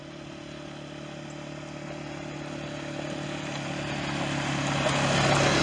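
ATV (four-wheeler) engine running at a steady pitch, growing louder as the quad approaches and passes close by about five seconds in.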